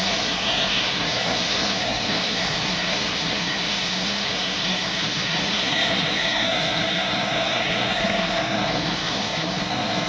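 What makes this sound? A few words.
CNC router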